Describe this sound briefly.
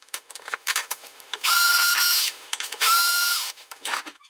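Cordless electric screwdriver driving screws into a chainsaw crankcase.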